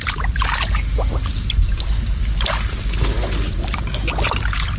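Hands splashing and sloshing in shallow muddy water while groping for catfish, with irregular small splashes and drips.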